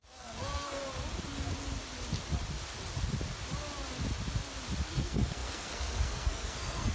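Steady rush of a tall waterfall falling down a rock cliff, starting just under half a second in, with wind buffeting the microphone in irregular low gusts.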